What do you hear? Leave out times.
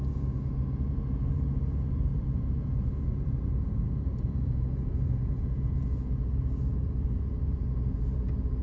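Steady low rumble of a car driving along, engine and road noise heard from inside the cabin.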